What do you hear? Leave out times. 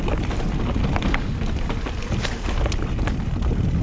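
Wind buffeting the camera microphone, with the rattle and knocks of an electric mountain bike rolling over rocky singletrack.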